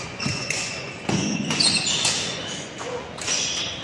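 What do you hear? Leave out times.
Athletic shoes squeaking on an indoor court floor during a doubles rally.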